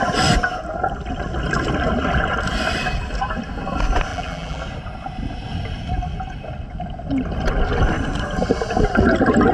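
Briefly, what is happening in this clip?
Scuba breathing heard underwater: exhaled bubbles from a regulator gurgling and rushing past the camera in long swells, with quieter stretches between breaths.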